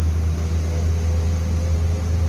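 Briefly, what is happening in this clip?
Inside a moving MAZ 105.065 articulated diesel city bus: a steady, loud low drone of engine, drivetrain and road rumble.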